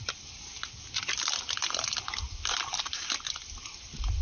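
Irregular crinkling and crackling of a chocolate bar's wrapper being handled close to the microphone.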